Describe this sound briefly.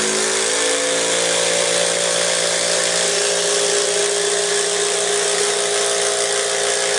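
12-volt Milwaukee cordless impact driver hammering steadily as it drives a long screw into a 4x4 post without stalling.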